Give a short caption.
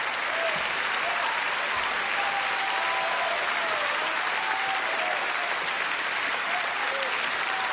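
Opera-house audience applauding steadily during a curtain call, with voices calling out here and there over the clapping.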